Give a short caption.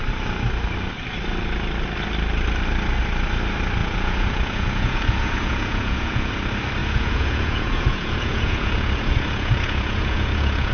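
Go-kart running flat out on board, heard from the kart itself: a steady heavy rumble with a thin whine that rises and falls with speed through the corners.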